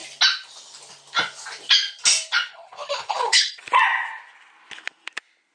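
A dog barking in a run of short, sharp barks, impatient for its food to be served, which it does at every feeding. A few faint clicks follow near the end.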